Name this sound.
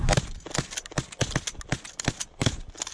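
shotgun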